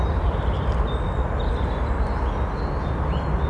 Braník woodland above the station, Nad Údolím, Praha, Czechia - Braník woodland above the station
This track sound very noisy, but it is quite representative of what is heard here. All the roads, railways and tram lines running along the valley beside the river Vltava create the constant rushing aural background to the whole area where ever you are. This spot is in woodland, but just above the multiple transport systems. On this recording a nuthatch calls, trams squeal and the almost lost loudspeakers announce an incoming train to Braník station. It is windy. At the end a single train engine passes very close on the upper railtrack.
Praha, Česko, 6 April 2022